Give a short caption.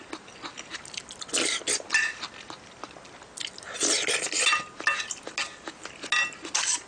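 Close-miked eating: mouthfuls of curry, rice and noodles chewed and slurped, with a spoon and chopsticks scraping and clinking on ceramic plates. Many small clicks.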